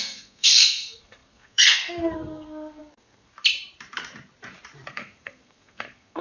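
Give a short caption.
Baby monkey screaming.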